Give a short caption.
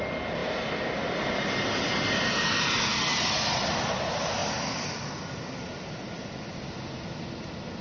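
Large jet airliner passing low overhead.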